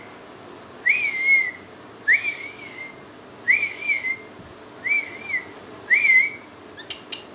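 Pet parrot whistling the same short phrase six times, about once a second: each note sweeps up and then wavers. A couple of sharp clicks follow near the end.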